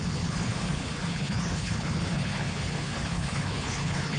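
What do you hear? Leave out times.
Outdoor background ambience: a steady low hum with a few faint, short high chirps scattered through it.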